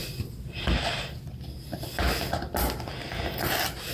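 A small minifigure package being handled and opened by hand, its sticker seal being peeled: a few faint sharp clicks and crackles, the strongest a little past two seconds in, with a brief rustle after it.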